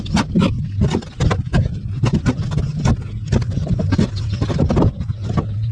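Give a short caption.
Shovel scraping and knocking against a trailer deck as dirt is shovelled off: a quick, irregular run of sharp scrapes and clicks.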